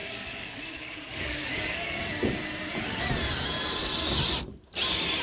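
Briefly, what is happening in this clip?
Cordless drill driving a Stortz mechanical seaming machine along a metal standing seam, closing the seam with a single-fold first pass. It runs continuously.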